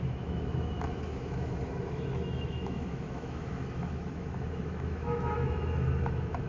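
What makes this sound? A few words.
rumble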